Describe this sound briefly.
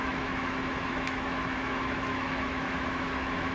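Steady electrical hum with a constant low tone over an even room noise, with a few faint clicks.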